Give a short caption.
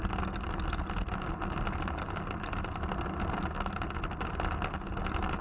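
Motorcycle engine running at a steady cruising pace, mixed with wind rushing over a camera mounted on the bike.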